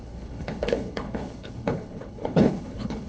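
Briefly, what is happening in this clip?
Plastic front grill assembly of a Frigidaire window air conditioner being pried off with a putty knife: scattered clicks and knocks as the grill's tabs work loose.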